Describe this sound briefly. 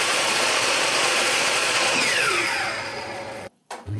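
A workshop electric motor starts with a rising whine and runs steadily.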